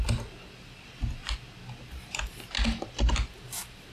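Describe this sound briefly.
Computer keyboard keystrokes and clicks: about ten separate taps at an irregular pace, some in quick pairs.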